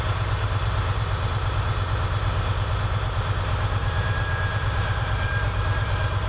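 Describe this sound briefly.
Freightliner Class 70 diesel locomotive with its GE PowerHaul V16 engine running in a steady low drone.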